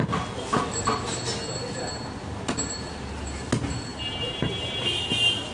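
A long butcher's knife chopping through goat leg meat and bone onto a wooden chopping block: about five sharp chops at uneven spacing, roughly a second apart. A high squeal rises over it for a second or two after the last chop.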